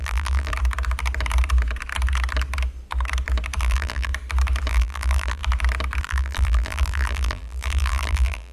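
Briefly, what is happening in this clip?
Continuous fast typing on a CMK87 mechanical keyboard with stock, unmodded Ice Mint switches: a dense stream of key clacks.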